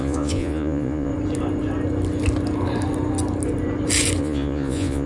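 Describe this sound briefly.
Wooden spoon mixing a rice bowl with fried egg, avocado and tuna in a ceramic bowl.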